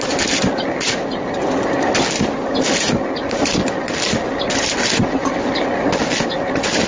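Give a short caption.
Stick welder striking short arcs to tack steel tubes together: a run of brief, irregular crackling bursts.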